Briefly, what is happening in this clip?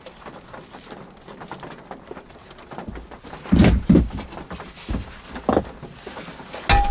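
Stones being handled and set into place for a stone-and-clay stove: scattered thunks and knocks of stone on stone.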